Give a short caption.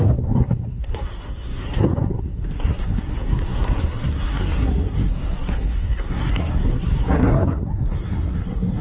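Wind buffeting the microphone of a mountain bike rider's action camera during a fast descent of a dirt trail, surging and easing. The tyres and bike rumble and rattle over the dirt underneath.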